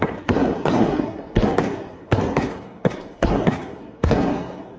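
Fireworks exploding in a rapid, irregular string of sharp bangs, about two a second, each dying away in a short echoing tail.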